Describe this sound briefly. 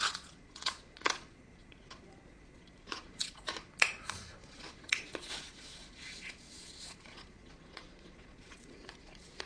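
Close-up eating sounds: a man biting and chewing tandoori chicken and paratha.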